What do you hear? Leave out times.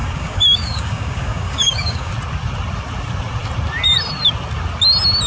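Ring-billed gulls calling while they squabble over food: short, high-pitched calls repeated in quick clusters, over a steady low rumble.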